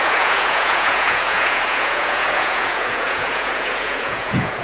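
Large audience laughing and applauding, the sound dying away gradually. A soft low thump comes near the end.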